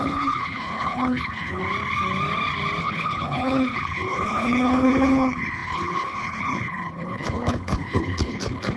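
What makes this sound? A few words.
drifting car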